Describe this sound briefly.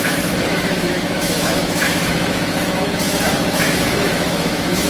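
Automatic namkeen pouch packing machine running: a steady motor hum with a regular, rapid clicking from its packing cycle.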